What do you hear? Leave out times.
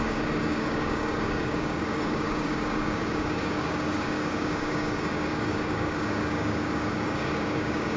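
Ford 6.4L Power Stroke V8 diesel running steadily at idle while it powers the hydraulics of the ETI articulating bucket boom as the boom is operated.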